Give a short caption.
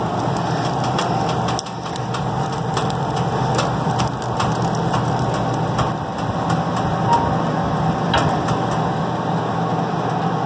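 Wood fire burning in an open wood stove: a steady rushing hiss with scattered crackles and pops from the burning logs.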